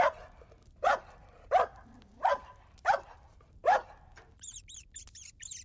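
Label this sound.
dog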